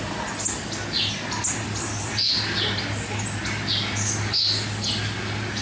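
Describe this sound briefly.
Small birds chirping.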